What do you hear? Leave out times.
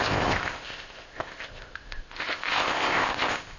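Thin polythene wrapping crinkling and crackling as it is peeled off a chopping board and bunched up by hand.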